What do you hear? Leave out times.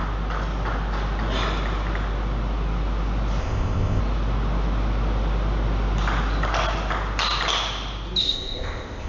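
Table tennis rallies: the ball clicking off the rackets and bouncing on the table in quick series, with pauses between points. A steady low hum runs underneath, and a few short high squeaks come during the rallies.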